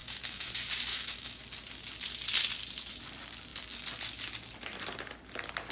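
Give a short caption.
Light brown sugar sprinkled by hand onto a sheet of aluminium foil.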